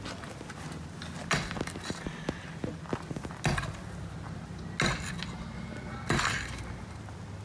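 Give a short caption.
Mattock chopping into the soil of a trench.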